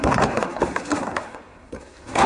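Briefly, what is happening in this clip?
The 2005 Honda Element's plastic engine splash shield being pulled and worked loose from the underbody by hand.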